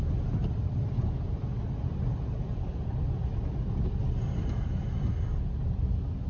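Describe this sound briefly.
Road noise inside a car cabin while driving on a wet, slushy snow-covered road: a steady low rumble of engine and tyres.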